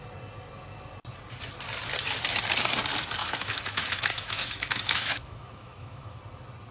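Baking parchment crinkling and rustling as a hand presses it into a round cake tin to line it. A dense run of crackles starts about one and a half seconds in and cuts off abruptly about four seconds later.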